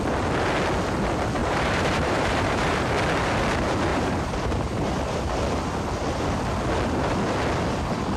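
Loud, steady wind buffeting the microphone of a vehicle moving at highway speed, over a rushing road noise.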